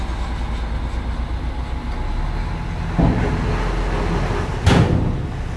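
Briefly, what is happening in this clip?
Dump truck's diesel engine running steadily while its emptied bed is lowered.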